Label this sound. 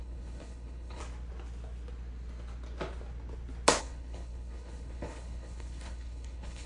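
card pack wrapper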